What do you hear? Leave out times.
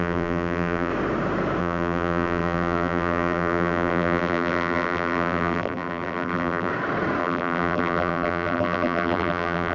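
Kenworth semi truck's diesel engine running steadily as the tractor-trailer drives slowly past.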